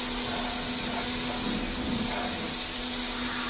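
Michelin MPX 14E 1400 W electric pressure washer running, its motor and pump giving a steady hum under the hiss of the high-pressure water jet spraying against a car's bodywork.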